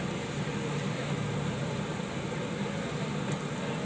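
Steady background hum and hiss at a grill stall, even throughout, with no distinct knocks or calls.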